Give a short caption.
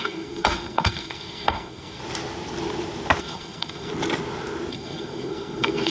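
Bearded axe chopping through frozen firewood on a chopping block.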